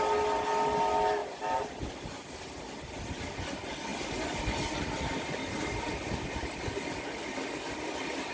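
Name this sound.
steam train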